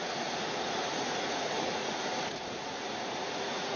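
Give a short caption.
Kintetsu 1259 series electric train with Hitachi GTO-VVVF inverter control, running with its traction motors whining in several stacked tones that climb steadily in pitch as it gathers speed, over steady running noise.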